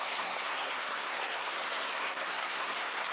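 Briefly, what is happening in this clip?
A small stream running steadily between rock banks: an even rush of flowing water with faint scattered ticks.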